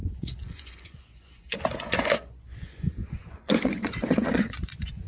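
Hollow plastic ball-pit balls and small toy cars clattering and rattling as a hand rummages through them, in two bursts about two and four seconds in.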